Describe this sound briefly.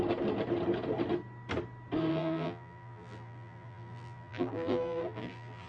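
Silhouette Cameo cutting plotter's motors whirring as the blade carriage and rollers drive the blade through vinyl on the carrier mat.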